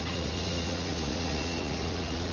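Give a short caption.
Tracked demolition excavator running steadily, a constant low engine drone with a high wavering whine over it. A few sharp knocks.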